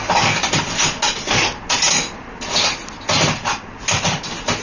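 Small parts of an airsoft gas rifle's hop-up chamber being handled on a workbench: irregular light clicks and taps, the sharpest about two seconds in.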